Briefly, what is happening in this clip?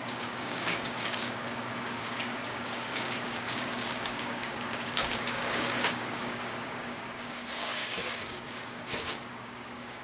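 Double-sided tape being handled: its blue backing peeled off and crumpled by hand, giving irregular scratchy rustles and small clicks. A steady low hum runs underneath.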